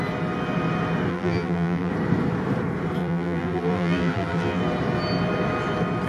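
Marine diesel engines of the tug and the coastal motor ship running, a steady drone made of many held tones over a low rumble, with a slight rise in pitch about three and a half seconds in.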